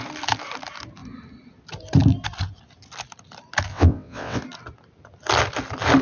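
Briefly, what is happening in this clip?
Knife cutting through a raw head of cabbage on a wooden board: the crisp leaves crunch and crackle as the blade goes through, in two long bouts, with dull knocks of the blade reaching the board.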